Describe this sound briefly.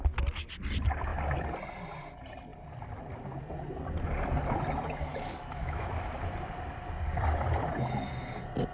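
Diver breathing in a Kirby Morgan helmet underwater.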